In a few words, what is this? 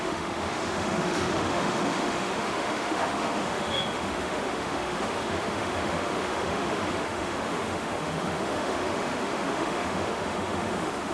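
surf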